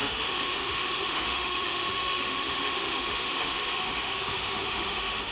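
Heavy tow truck's engine running steadily at a low idle while it works, with a steady high whine over it from about half a second in until near the end.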